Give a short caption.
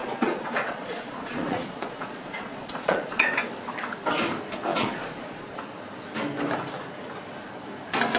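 Stainless-steel saucepan, bowl and utensils clattering and knocking as they are handled, with a spatula stirring in the pan.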